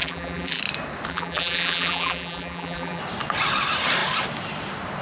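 Insects calling steadily in a high thin band, with a few brief rustles or clicks of handling noise in the first second.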